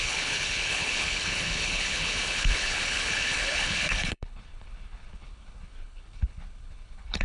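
Waterfall rushing steadily as it cascades down rock terraces, with a sharp knock about two and a half seconds in. The rush cuts off abruptly a little past halfway, leaving a quiet stretch with a few clicks and knocks near the end.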